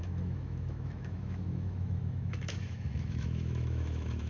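Skateboard wheels rolling on concrete with a steady low rumble, with a sharp clack about two and a half seconds in. Near the end the board slides along a concrete curb.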